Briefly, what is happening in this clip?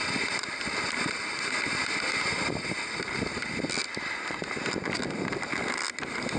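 Dog sled gliding over a groomed snow trail: a steady hiss of the runners on snow, broken by frequent small clicks and knocks from the moving sled.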